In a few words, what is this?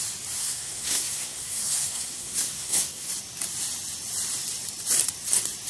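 rustling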